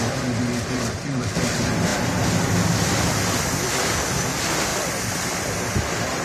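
Wind-driven heavy rain of a thunderstorm beating on a car, a loud steady rush with gusts of wind, heard from inside the car.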